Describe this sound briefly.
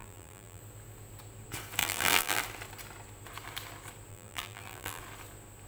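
Close-up eating sounds over a low steady hum.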